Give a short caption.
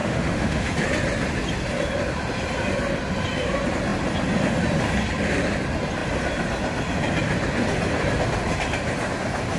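Freight train of covered hopper cars rolling past at close range: a steady, loud rumble of steel wheels on the rails that does not let up.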